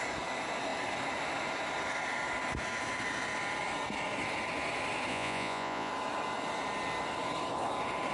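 Electric heat gun blowing steadily, with a thin steady whine in its rush of air. A single sharp knock comes about two seconds in.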